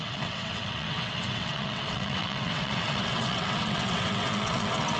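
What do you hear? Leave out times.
John Deere 6215R tractor's six-cylinder diesel engine working under load as it pulls a John Deere 1433 large square baler through the hay, along with the baler's clattering.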